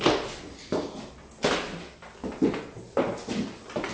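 Footsteps climbing a wooden staircase: a steady series of footfalls on the treads, roughly one every two-thirds of a second.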